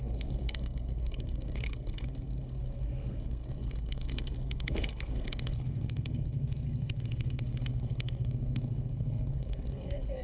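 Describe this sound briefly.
Car being driven, heard from inside the cabin: a steady low engine and road drone that rises slightly in pitch a few times and settles again, with a few brief rattles or knocks.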